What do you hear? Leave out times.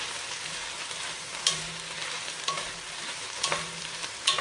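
Sliced onions sizzling in an enamelled cast-iron pot, roasting without oil with a little water just splashed in to lift the browned bits, while a hand stirs them, with a few light knocks against the pot.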